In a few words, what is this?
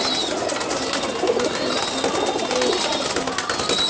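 pigeons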